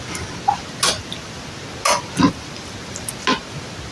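A few faint, irregular clicks and light taps, about five in all: the hard shell of a raw lobster tail knocking against a cutting board as it is picked up and turned over.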